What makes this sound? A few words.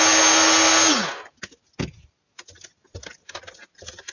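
blender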